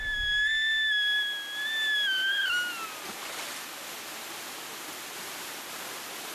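A woman's high scream on a water slide, held for about three seconds, wavering and then falling away at the end. After it comes the steady rush of water pouring down the flume.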